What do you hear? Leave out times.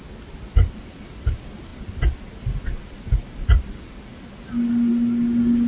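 Pencil on paper in short strokes, making scattered light clicks and taps.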